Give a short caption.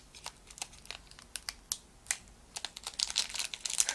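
Small plastic wrapper crinkling and crackling as fingers pick and tear it open, with many small clicks and ticks.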